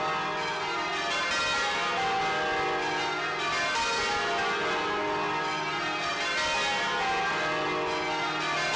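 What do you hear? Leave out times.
A ring of twelve church bells rung full circle in change ringing, heard close up inside the belfry, the three heaviest struck by wooden-shafted clappers.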